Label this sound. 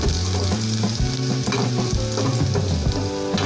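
frying food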